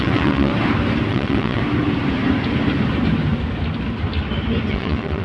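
Bus engine running with a steady drone and road rumble, heard from inside the passenger cabin.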